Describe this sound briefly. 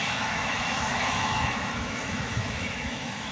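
Bombardier CRJ regional jet's two rear-mounted turbofan engines running at low taxi power: a steady rumble and jet whine that swells in loudness a few times as the aircraft rolls past.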